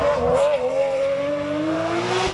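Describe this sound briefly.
Rally car engine under hard acceleration.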